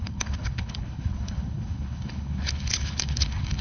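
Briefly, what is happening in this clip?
Protective plastic film stickers being peeled off a new smartwatch: short crackling, tearing peels.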